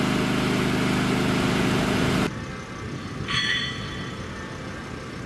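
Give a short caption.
An engine idling steadily with an even, low hum.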